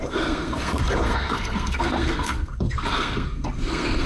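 Water lapping and trickling against the hull of a small boat at rest, with a few light clicks scattered through.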